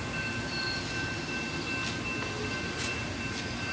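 Amtrak diesel-hauled train heard close up: a steady rumbling run with a steady high whine over it. A few short sharp clicks come about two and three seconds in.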